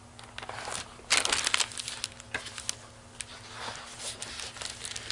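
Picture book being handled and its pages turned, a papery rustling with small crinkles and clicks, loudest about a second in.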